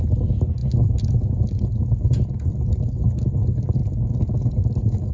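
Logs burning in a wood stove: a steady low rumble of the fire's draft with a few faint crackles.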